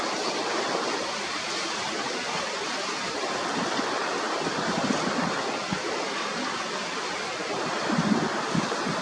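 Steady rushing wind noise on the microphone, which breaks off abruptly at the very end.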